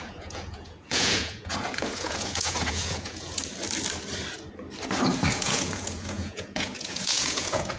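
Cardboard carton flaps being pulled open and folded back by hand: a sudden burst of scraping rustle about a second in, then repeated rubbing and scraping of cardboard and packing, with a brief pause before the last stretches.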